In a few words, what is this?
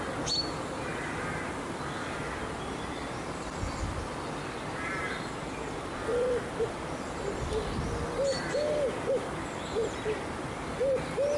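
pigeon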